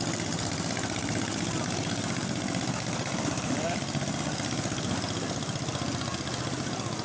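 Long-tail boat engine running fast as the narrow boat passes, a rapid, even firing rattle that eases slightly as the boat draws away.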